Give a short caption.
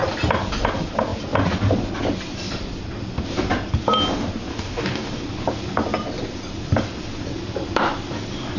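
Thin wooden rolling pin knocking and rolling on a floured wooden board as dumpling wrappers are rolled out.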